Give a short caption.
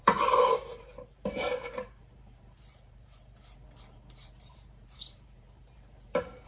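A kitchen knife scraping and tapping in short bursts against a wooden cutting board and a ceramic suribachi bowl as chopped parsley is cleared into the bowl.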